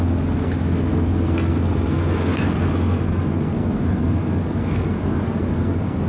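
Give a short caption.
Steady low engine and road drone heard from inside a moving motor vehicle's cabin, with no change in pitch or level.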